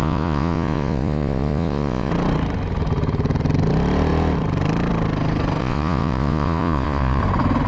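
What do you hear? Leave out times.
Honda TRX450ER quad's single-cylinder four-stroke engine with a piped stock exhaust, running hard under throttle while being ridden.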